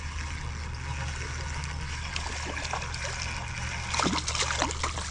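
A hooked crappie splashing lightly at the water's surface as it is reeled toward the bank on a light spinning rod, with a few stronger splashes about four and five seconds in. A steady low rumble runs underneath.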